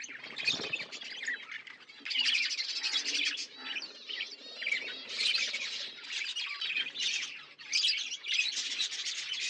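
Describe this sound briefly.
A flock of budgerigars chattering nonstop: a dense mix of quick chirps, warbles and squawks. A few brief low thumps are heard here and there.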